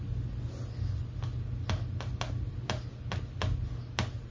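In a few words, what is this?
oil pastel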